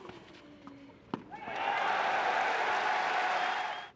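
Two sharp tennis ball strikes end a rally on a clay court, then a stadium crowd cheers and applauds loudly from about one and a half seconds in, cutting off suddenly at the end.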